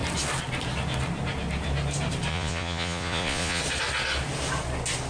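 A Siberian husky panting softly.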